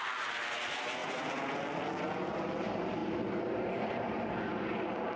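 RAF Hawk jet trainer's single Adour turbofan engine flying past overhead. A loud jet rush falls in pitch near the start as the aircraft passes, then settles into a steady rumble as it draws away.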